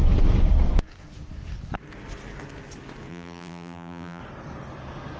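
City bus heard from inside its cabin: a loud low rumble for about a second and a half that cuts off abruptly, then a quieter steady hum.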